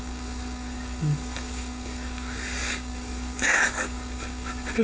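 A man's short, sharp exhale about three and a half seconds in, over a steady low electrical hum, with a brief murmur about a second in.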